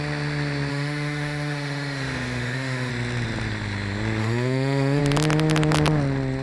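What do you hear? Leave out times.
Blade mQX micro quadcopter's four motors and propellers whining, heard through its onboard keychain camera, the pitch wavering with throttle.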